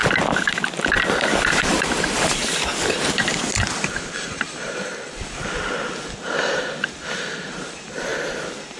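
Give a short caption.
Spinning reel cranked to retrieve a lure.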